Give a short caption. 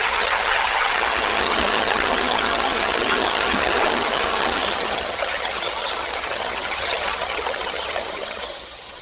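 Fast-flowing river water rushing steadily.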